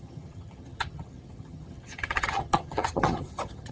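Page of a hardback picture book being turned: a faint tap about a second in, then soft paper rustling with a few light ticks around the middle.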